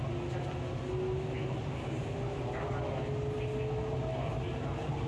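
MTR East Rail line R-Train, a Hyundai Rotem electric multiple unit, running on the line: a steady rumble of wheels on track, with the traction motor whine rising slowly in pitch as the train gathers speed.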